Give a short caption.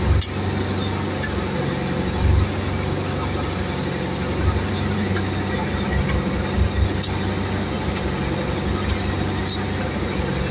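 Truck-mounted crane's diesel engine running steadily as it works the lift.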